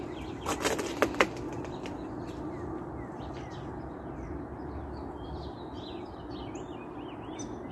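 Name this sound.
bird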